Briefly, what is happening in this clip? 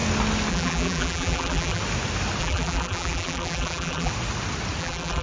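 Steady rushing splash of fountain jets falling into a pool, mixed with the low rumble of city traffic.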